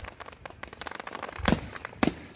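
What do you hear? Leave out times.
Aerial fireworks shells bursting overhead: loud bangs at irregular intervals, sometimes several in quick succession, with dense runs of crackling in between.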